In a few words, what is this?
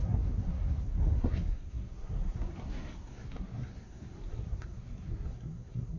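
wind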